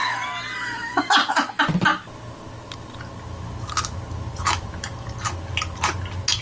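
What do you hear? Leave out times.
A person biting into a crunchy pickle and chewing it with mouth close to the microphone.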